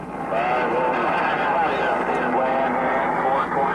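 President HR2510 radio's speaker giving out static hiss, with a weak, distant voice of the far station barely coming through the noise.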